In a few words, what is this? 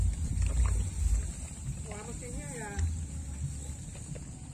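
wind noise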